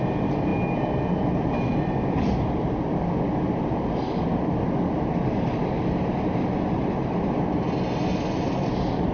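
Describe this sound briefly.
Inside a JR East E233-series commuter car running on the line, with a steady rumble and clatter.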